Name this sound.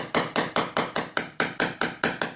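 hammer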